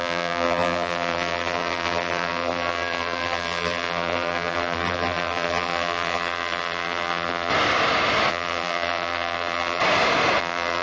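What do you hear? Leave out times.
AV-8B Harrier's Rolls-Royce Pegasus turbofan at high thrust while the jet hovers: a loud, steady jet roar with faint whining tones that slowly waver in pitch.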